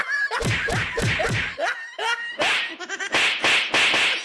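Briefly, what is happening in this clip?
Repeated slaps and smacks of a beating, mixed with laughter.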